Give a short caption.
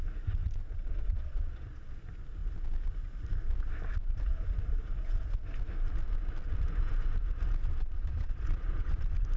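Mountain bike riding fast down a rough dirt trail: steady wind rumble on the bike-mounted camera's microphone.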